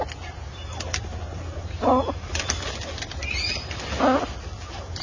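Tragopans calling: three short, low calls about two seconds apart, with two brief high chirps in the second half and faint clicks between them.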